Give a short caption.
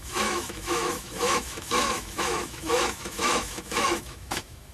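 Lathe motor running with a resin pen blank spinning, a pad held against the turning blank and rubbing it smooth.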